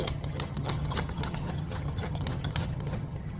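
Close-up crunching of crisp wax apple being bitten and chewed: a quick, uneven run of sharp crunches and wet mouth clicks.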